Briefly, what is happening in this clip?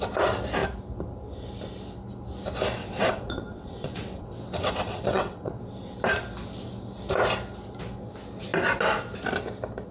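Kitchen prep handling: scattered knocks and clinks of bowls, a plate and a knife on a wooden cutting board.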